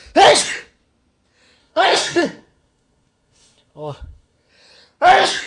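A young man sneezing three times in a row, about two seconds apart, loud and sharp, with a short voiced sound just before the third sneeze.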